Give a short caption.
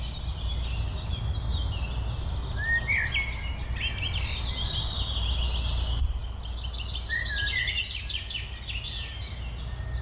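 Several songbirds singing, with dense overlapping chirps and trills over a steady low rumble.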